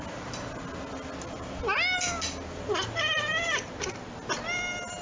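Bengal cat meowing three times in short, high-pitched calls, the first about two seconds in and the others about a second apart.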